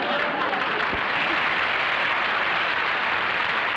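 Audience applauding, a steady dense clapping that holds at one level throughout.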